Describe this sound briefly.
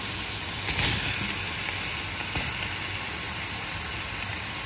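Pork belly and other meat sizzling in hot fat in a cast-iron skillet, a steady spitting hiss.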